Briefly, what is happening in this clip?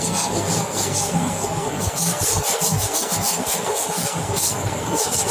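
Charcoal rubbed over drawing paper by hand to shade and blend a drawing, faint.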